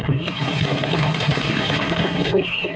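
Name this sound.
stirring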